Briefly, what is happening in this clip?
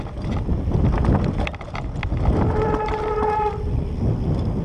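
Specialized Status 160 mountain bike rattling and clattering over a rough, rocky downhill trail at speed, with tyre roar and wind buffeting the microphone.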